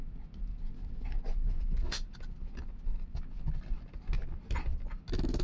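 Handling noise from a heavy Ingersoll-Rand 2850MAX 1-inch air impact wrench as its D-handle is fitted and the tool is turned over on a padded bench: scattered clicks and metal knocks over low thuds, with a half-second rattle near the end.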